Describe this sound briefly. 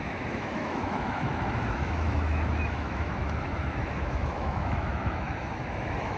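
Road traffic: cars passing one after another, tyre and engine noise swelling and fading in waves.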